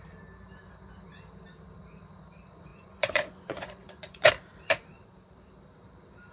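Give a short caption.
Makeup compacts and products clicking and knocking as they are handled and set down on a table.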